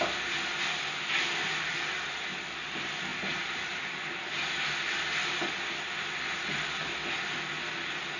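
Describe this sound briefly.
Spiced onion gravy hissing and bubbling in a kadai as freshly added water comes to the boil.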